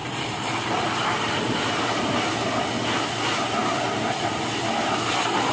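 Pressure washer jet spraying onto a forklift's engine compartment: a loud, steady hiss of water that starts abruptly as the trigger is squeezed.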